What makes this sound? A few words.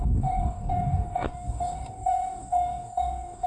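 crossing bell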